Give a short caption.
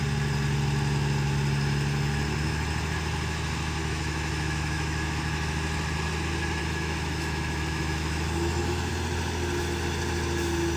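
Tata tipper truck's diesel engine running steadily while the hydraulic hoist raises the loaded body to tip out wet soil. The engine note shifts in pitch and level a few times.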